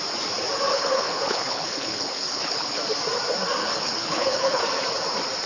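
Steady, high-pitched drone of forest insects, unbroken throughout.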